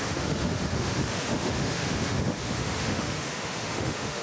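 A rainstorm with strong wind: a loud, steady rush of wind and rain, with the gusts buffeting the microphone in an uneven low rumble.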